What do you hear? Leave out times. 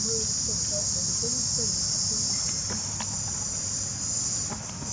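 Steady high-pitched insect chorus.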